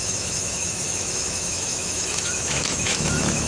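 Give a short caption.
Chorus of night insects singing steadily in a high pitch.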